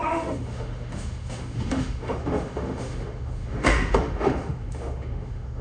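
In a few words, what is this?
door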